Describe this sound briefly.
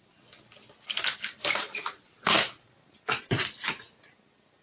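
Trading-card packaging being handled: bursts of rustling and crinkling with sharp clicks.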